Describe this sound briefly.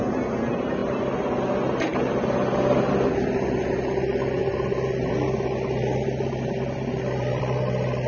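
JCB 3DX backhoe loader's diesel engine running as it tips a bucketful of soil into a tractor trolley, with a few sharp knocks.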